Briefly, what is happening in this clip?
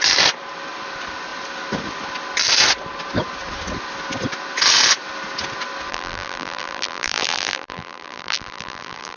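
Short bursts of MIG welding arc from a Best MIG 231 4x4 synergic welder putting down tack and stitch welds.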